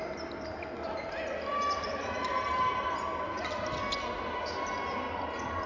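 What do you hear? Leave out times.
Court sound of a women's basketball game in an arena: the ball bouncing on the hardwood under a steady noise of crowd voices.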